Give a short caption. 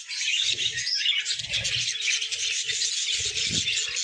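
A flock of budgerigars chattering and chirping continuously, a dense, high-pitched mix of many birds calling at once.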